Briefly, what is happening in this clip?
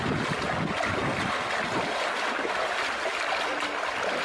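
Feet splashing and wading quickly through a shallow flowing river, over the steady rush of running water.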